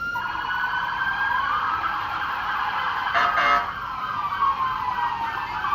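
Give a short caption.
Several police sirens on passing patrol cars and pickups sounding at once: overlapping wails that rise and fall.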